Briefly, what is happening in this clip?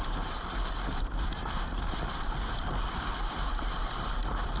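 Wind buffeting the microphone of a camera mounted on a galloping racehorse's head: a loud, steady rushing rumble, with the horse's hoofbeats on the dirt track underneath.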